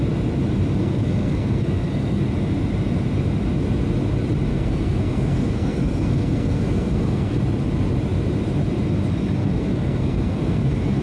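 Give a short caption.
Cabin noise inside a Boeing 737-800 on approach to land: its CFM56-7B jet engines and the airflow make a steady, loud low rumble. A faint high whine comes and goes a few times.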